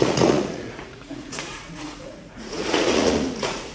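Broken concrete blocks and chunks scraping and clattering as they are picked up and moved off a tarp, in two noisy bursts: one at the start and one about three seconds in.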